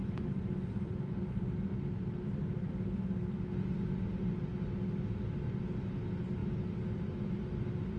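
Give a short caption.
Cabin noise inside an Airbus A320neo taxiing: the engines running at low power with the air-conditioning, a steady even rumble with a constant low hum.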